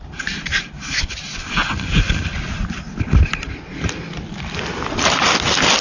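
Footsteps crunching and rustling through dry fallen leaves, with a louder stretch of leaf rustling near the end.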